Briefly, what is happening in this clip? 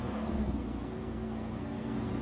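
Ford 10-series tractor engine running steadily at idle after a cold start.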